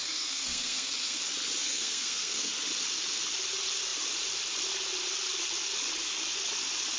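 Water running steadily in a bathroom: an even, unbroken hiss of flowing water.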